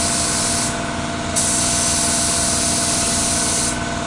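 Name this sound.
spray gun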